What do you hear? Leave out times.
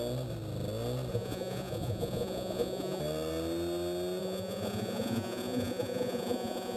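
Yamaha Phazer 480 snowmobile's two-stroke engine working in deep snow.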